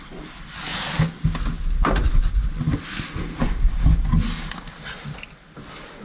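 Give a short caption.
Irregular knocks, scrapes and rustles of a person clambering through a wooden attic crawl space, gripping beams and stepping over joists.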